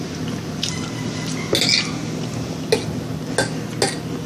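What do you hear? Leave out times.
A fork clinking and scraping on a plate while eating eggs: scattered short, sharp clicks over a steady low hum.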